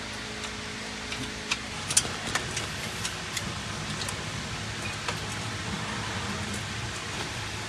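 Light scattered clicks and taps of cables, connectors and a hand tool being handled while wiring an electric golf cart's AC drive motor, the most distinct click about two seconds in, over a steady low background noise.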